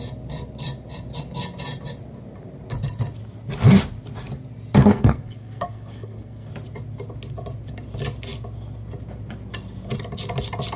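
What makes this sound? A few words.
scraper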